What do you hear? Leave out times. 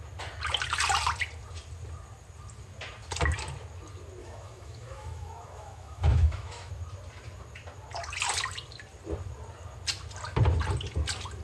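Water splashing and sloshing in a plastic basin as two smartphones are rubbed and swished through it by hand, in several short separate bursts.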